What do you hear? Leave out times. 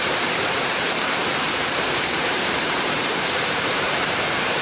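Steady rush of flowing river water, an even hiss that does not change.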